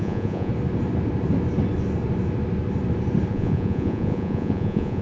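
KiHa 40 series diesel railcar heard from inside the passenger cabin while moving: a steady rumble of wheels on the rails with an even hum from the running diesel engine.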